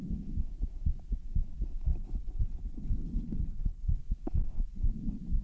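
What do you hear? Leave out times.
A person's heart beating fast after strenuous exercise, picked up through a phone's microphone as a quick, even train of low thuds.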